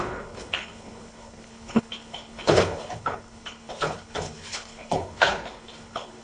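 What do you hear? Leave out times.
Kitchen handling sounds: scattered knocks.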